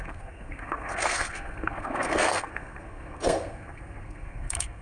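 Water splashing and pouring as plastic fishing bottles are lifted out of shallow water, twice, then a sharp knock of a plastic bottle dropped into a plastic basin, with a few lighter clicks near the end.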